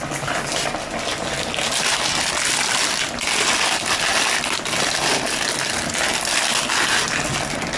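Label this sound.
noodle packet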